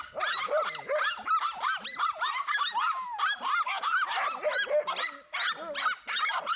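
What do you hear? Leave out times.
Several dogs barking and yapping without pause, rapid overlapping high-pitched barks as they hold a tegu lizard at bay.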